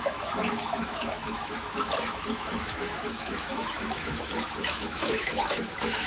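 Water from a handheld shower head running steadily over a wet dog's coat and splashing into the bath water in a bathtub.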